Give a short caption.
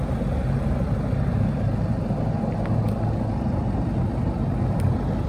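2021 Chevy Colorado's 2.8-litre Duramax four-cylinder turbodiesel running steadily as the truck creeps along at low speed.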